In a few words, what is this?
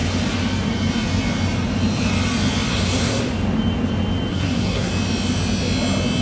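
knife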